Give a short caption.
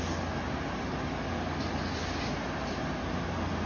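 JR West 323 series electric train standing at the platform, its onboard equipment giving a steady low hum, with several short hisses.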